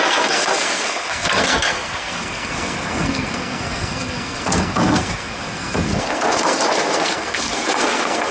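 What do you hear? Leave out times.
Norba RL200 rear-loading refuse truck's compactor at work: the packer blade sweeping and crushing bagged trash in the hopper.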